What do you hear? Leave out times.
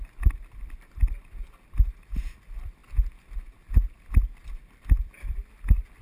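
Running footfalls jarring a body-worn GoPro camera.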